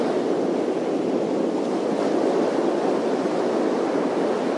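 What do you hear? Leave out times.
Ocean surf breaking on a sandy beach.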